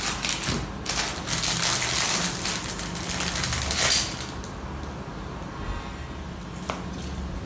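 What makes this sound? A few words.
guitar string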